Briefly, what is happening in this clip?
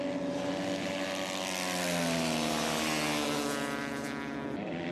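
Motocross bike engines racing, revving and changing pitch as the bikes accelerate and shift. The engine note falls and rises several times.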